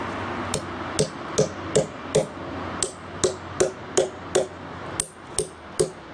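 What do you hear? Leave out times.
Steel wedges and feathers set in drilled holes in a PA bluestone slab, struck one after another with a hammer.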